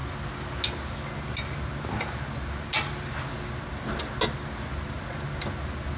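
Five sharp, irregularly spaced metallic clicks and taps from bolts and tools being handled against the metal mounting plate, the loudest about two and a half seconds in, over a steady low hum.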